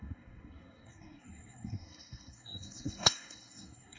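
A golf driver striking a ball off the tee: one sharp crack about three seconds in. Birds sing throughout.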